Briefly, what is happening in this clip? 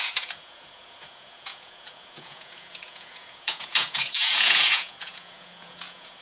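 Hand work on a Lenovo G50 laptop's plastic base: light clicks and taps of a screwdriver.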